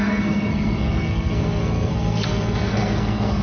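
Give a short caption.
Steady low mechanical hum.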